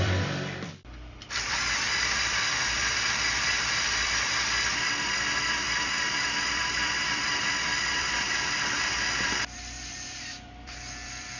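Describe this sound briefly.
LEGO Technic car's Power Functions electric motors and plastic gearbox whirring.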